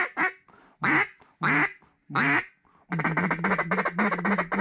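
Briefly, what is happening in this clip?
Duck call blown hard to work ducks overhead.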